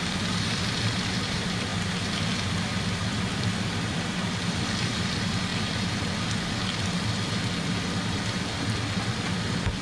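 A steady low mechanical hum with a hiss over it, running without change.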